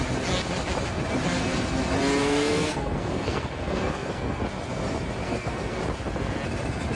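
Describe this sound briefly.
Yamaha YZ125's single-cylinder two-stroke engine revving hard, its pitch climbing, dropping and climbing again as it pulls through the gears, over heavy wind noise.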